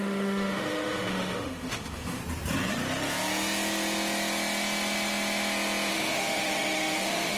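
An engine running hard under a loud hiss of rushing, spraying water. Its pitch sags about one and a half seconds in, climbs back and holds steady, then falls away and cuts off near the end.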